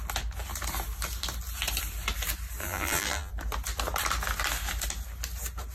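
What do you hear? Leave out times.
Glossy Vogue magazine pages being turned and smoothed flat by hand: crisp paper rustling and crinkling in short crackles.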